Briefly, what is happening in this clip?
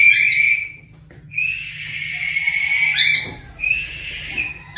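Cockatiel calling over and over.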